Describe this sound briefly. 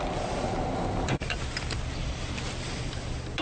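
Motorcycle keys clicking and jangling as they are handled at the ignition and the fuel-tank cap lock.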